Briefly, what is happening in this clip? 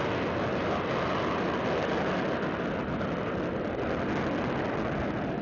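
Loud, steady jet engine noise from a Boeing 737-200's Pratt & Whitney JT8D low-bypass turbofans at takeoff power as it rolls down the runway and lifts off.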